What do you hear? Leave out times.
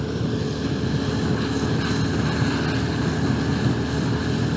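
Outboard motor of an inflatable boat running steadily at speed, with a steady engine whine over the rush of water along the hull.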